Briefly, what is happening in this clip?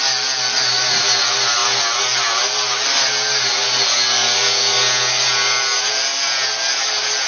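Electric angle grinder with a sanding disc running against the carved wood, a steady high whine over a rasping grind.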